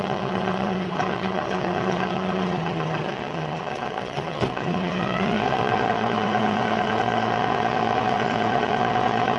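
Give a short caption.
Tractor engine running steadily, heard from the operator's seat.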